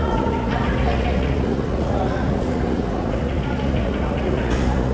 Soundscapes > Urban
A lively evening ambience recorded near a restaurant in Tbilisi. Features tourist chatter, Georgian speech, frequent bird activity, and a warm outdoor atmosphere. A vibrant, social urban soundscape with natural elements. If you’d like to support my work, you can get all my ambience recordings in one pack on a pay-what-you-want basis (starting from just $1). Your support helps me continue creating both free and commercial sound libraries! 🔹 What’s included?